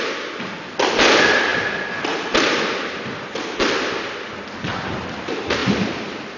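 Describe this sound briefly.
Squash ball being struck by rackets and hitting the court walls in a rally.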